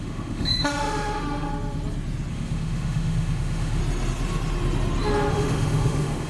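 Diesel locomotives passing close by with their engines rumbling, the horn sounding twice: a blast of about a second just after the start and a second one about five seconds in. Tank wagons roll past behind the locomotive near the end.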